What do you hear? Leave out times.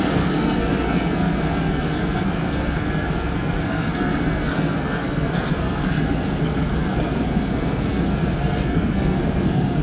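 Empty autorack freight cars rolling past with a steady rumble of steel wheels on rail.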